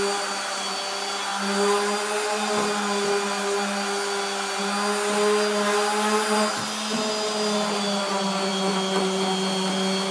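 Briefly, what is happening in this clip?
Dual-action sander running against an aluminum snowmobile tunnel, sanding the metal: a steady motor hum whose pitch wavers slightly as it is worked over the panel, with a scratchy hiss of abrasive on aluminum.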